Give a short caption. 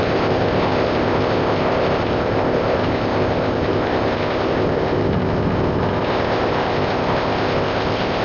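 Heavy wind rush over the microphone from a 2001 Suzuki GSX-R 600 sport bike running at high speed on the highway.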